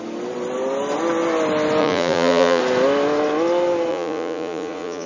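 A vehicle engine running under load while pulling a drag across a freshly seeded field, its pitch rising and falling in steps and loudest through the middle.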